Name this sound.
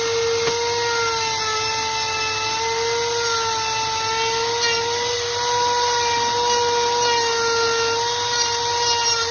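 rotary tool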